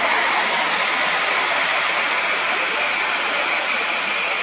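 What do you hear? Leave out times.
Steady outdoor noisy hiss.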